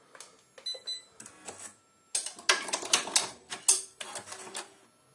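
Happy multi-needle embroidery machine running its thread-trim cycle: a run of mechanical clicks and rattles from the thread cutter and catcher, sparse at first and busiest from about two seconds in. The trim cycle is working normally, as the owner judges it.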